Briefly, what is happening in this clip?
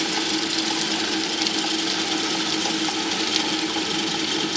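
Tabletop wet grinder running steadily, its drum turning against the grinding stones as it grinds soaked rice and urad dal into batter, with a constant low hum under the grinding noise.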